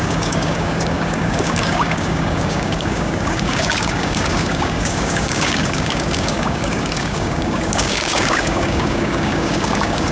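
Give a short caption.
A harbour tug's diesel engine running with a steady low hum across the water, while small waves lap and splash against the quay.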